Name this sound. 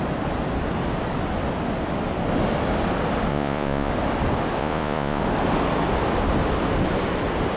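river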